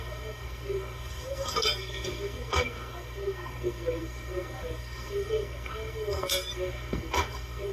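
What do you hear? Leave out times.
Pizza cutter rolling through pasta dough on a stone countertop.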